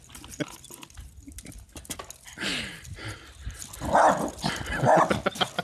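Jack Russell terrier barking at a mountain bike's front wheel as it is ridden, the dog attacking the moving bike. The two loudest barks come about a second apart near the end, among short clicks and rattles.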